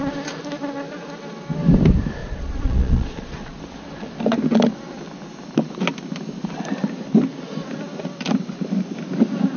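Honeybees buzzing around an open hive, a steady hum of several pitches. A low rumble comes about one and a half seconds in, and a few sharp clicks and knocks follow from about four and a half seconds in.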